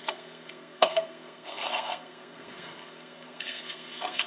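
A spoon scraping and knocking against a container as the last of the diced tomatoes are emptied into a crock pot. There is a sharp knock about a second in, a short scrape around two seconds, and another knock near the end.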